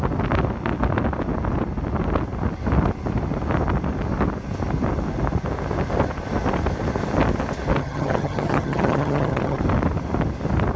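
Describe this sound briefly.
Wind buffeting the microphone over the steady rumble of a conventional passenger train's carriages running on the rails, heard from an open carriage window.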